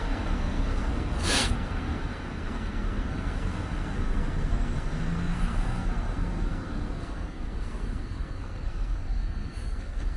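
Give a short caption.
Road traffic going past: a steady rumble of engines and tyres.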